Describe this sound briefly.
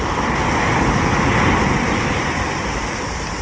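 Wind rushing over the microphone mixed with ocean surf.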